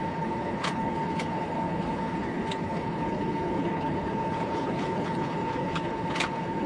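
Steady cabin noise inside an Airbus A320 taxiing, with the idling engines' steady whine. A few sharp ticks cut through it, the loudest about six seconds in.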